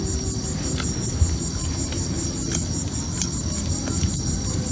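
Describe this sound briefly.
Night insects chirping together in a steady, fast-pulsing high trill, with a few faint clicks scattered through it.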